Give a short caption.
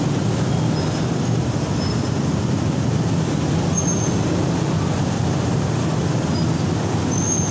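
Dense motorcycle and car traffic creeping through a road underpass: a steady drone of many engines, strongest in the low range, with a few brief high squeaks.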